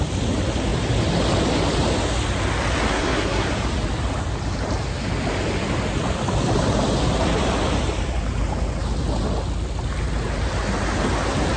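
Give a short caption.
Small waves washing up onto a sandy beach.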